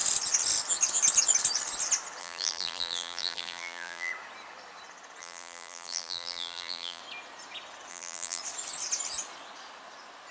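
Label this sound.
bird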